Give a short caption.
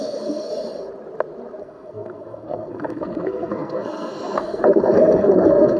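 Scuba diver breathing through a regulator underwater.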